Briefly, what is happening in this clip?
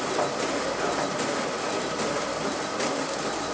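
RISO ComColor 9050 high-speed inkjet printer running a duplex print job, with paper being fed through the printer and its finisher. It makes a steady mechanical whir with rapid, continuous clicking and clatter.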